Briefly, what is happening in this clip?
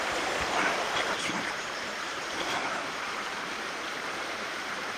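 A small, shallow creek running steadily over stones, an even rushing of water.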